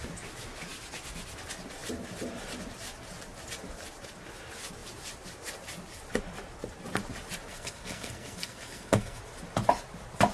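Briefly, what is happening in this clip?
Hands dividing and shaping bread dough into balls on a floured wooden board: soft rubbing with many irregular pats and taps of dough and hands on the wood.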